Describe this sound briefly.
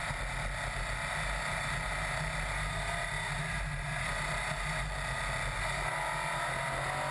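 Sand rail dune buggy engine running at speed, its note shifting up and down as it accelerates and eases off, under steady wind noise on the open-cage microphone.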